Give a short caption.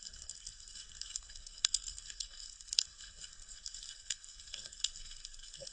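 Underwater reef ambience: a steady crackle of many small irregular clicks over a low rumble of water.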